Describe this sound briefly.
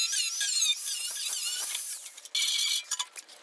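A grinder's abrasive wheel working thin rusty sheet metal, squealing with a wavering, sliding pitch.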